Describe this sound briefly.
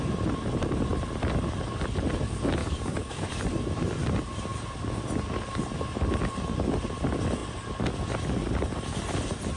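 Passenger train running at speed: a steady rumble of wheels on the rails, broken by frequent irregular clicks and clacks, with wind buffeting the microphone and a thin steady whine.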